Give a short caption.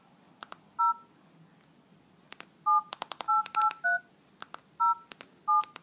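Keypad tones of a basic mobile phone as a text message is typed: a short two-note beep with a click for each key press. The presses come in quick runs, several taps on the same key for each letter.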